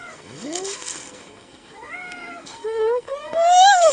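A white-coated seal pup crying: a series of pitched, cat-like calls, the last one rising in pitch and the loudest, near the end.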